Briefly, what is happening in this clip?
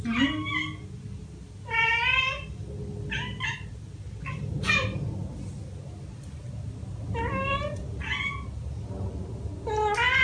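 Ragdoll cats chattering at birds outside the window: about ten short, rising-and-falling chirping meows in irregular bursts.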